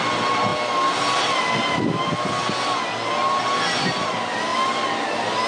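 JR 185 series electric train pulling slowly away from the platform, its running noise carrying a high whine that wavers up and down in pitch over a low rumble, with a few dull knocks.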